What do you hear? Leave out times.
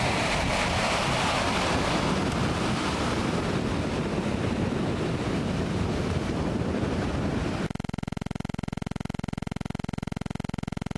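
Small waves breaking in the surf.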